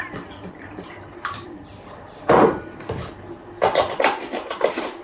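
A full drinking glass set down on a wooden table with one sharp knock about two seconds in, followed near the end by a run of light clicks and rattles from a juice carton being handled.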